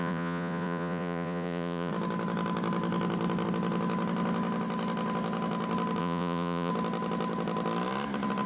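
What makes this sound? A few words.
rotary engine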